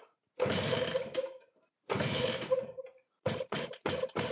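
Beta Evo two-stroke trials motorcycle engine being kicked over with its spark plug replaced by a compression tester, throttle wide open: three long kicks of about a second each, then a quick run of short strokes, about four a second, near the end. It is a cranking compression test on an engine suspected of low compression.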